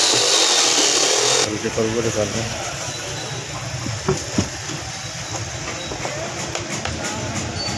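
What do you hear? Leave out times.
Bosch jigsaw cutting fibreboard, its motor pitch sagging and recovering as the blade loads in the cut.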